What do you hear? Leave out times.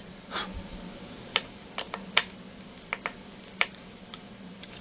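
Phillips screwdriver driving a screw by hand through an aluminium bracket into its base: a string of sharp, irregular clicks and light scrapes over a steady low hum.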